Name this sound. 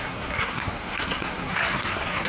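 footsteps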